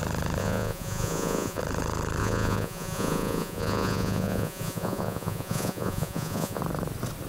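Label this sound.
cat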